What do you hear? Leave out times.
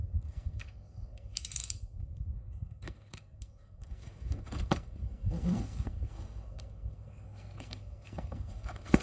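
Unboxing a model car: the cardboard box and its styrofoam inner case are handled by hand, rubbing, sliding and tearing, with many scattered clicks and taps.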